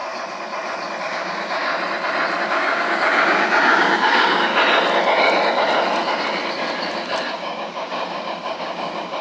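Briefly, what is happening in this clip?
Gauge 1 model steam train running: first a rising hiss and rumble.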